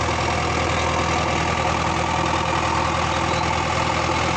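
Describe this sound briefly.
JCB 3DX backhoe loader's diesel engine running steadily, its wheels bogged in mud, the engine pitch shifting slightly a few times.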